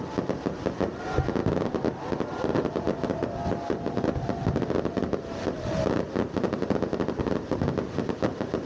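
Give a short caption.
Fireworks going off in a dense run of bangs and crackles, with people's voices underneath.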